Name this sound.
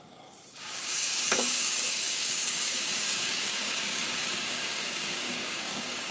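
deep frying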